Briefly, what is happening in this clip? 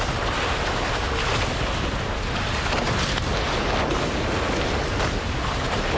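Heavy, steady wind buffeting on the microphone, with water rushing along the hull of a Nacra F18 sailing catamaran moving fast under sail.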